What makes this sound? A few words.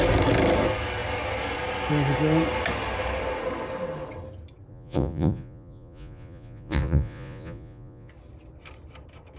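lathe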